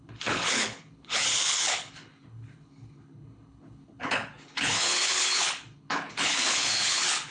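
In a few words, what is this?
drill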